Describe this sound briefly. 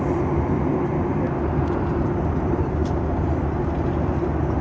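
Steady cabin noise of a Boeing 737-900ER in cruise, heard from a seat by the wing: a deep, even rush of CFM56-7B turbofan engines and airflow over the fuselage.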